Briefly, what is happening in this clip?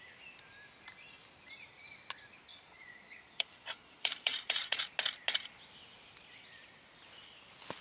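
Birds chirping over scattered sharp clicks and clinks, with a quick run of loud clicks late on.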